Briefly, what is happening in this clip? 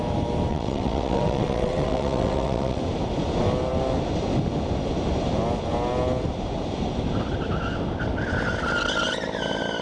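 Small motorcycle riding with heavy wind noise on the helmet microphone.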